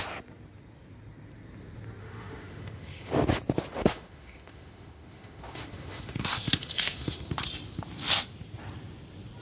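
Scattered short knocks and rustles: one just after the start, a cluster of them about three seconds in, and several more through the second half, over a faint steady background.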